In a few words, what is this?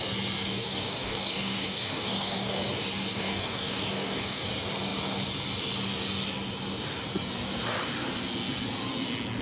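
toy motor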